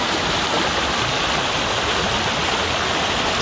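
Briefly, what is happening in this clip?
Small rocky creek rushing over stones in a steady, even stream of water noise.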